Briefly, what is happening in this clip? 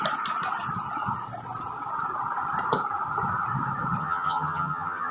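Plastic play-dough toy tools clicking and knocking together as they are handled.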